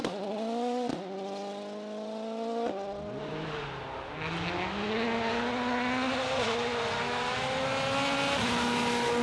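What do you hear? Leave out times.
M-Sport Ford Fiesta WRC rally car's turbocharged four-cylinder engine at full throttle. The revs climb and drop sharply at gear changes several times.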